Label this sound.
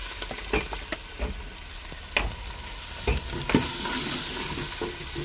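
frying food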